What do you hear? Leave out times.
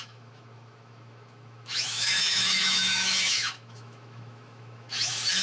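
DeWalt cordless circular saw making three short cuts into a wooden 2x4 stud, each starting with the blade spinning up and ending as it winds down. The cuts are slots sawn at an angle into a bowed stud to straighten it.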